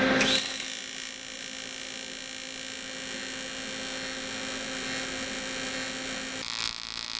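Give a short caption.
TIG welding arc on aluminum tubing, run from an Everlast PowerTIG 250EX inverter on AC.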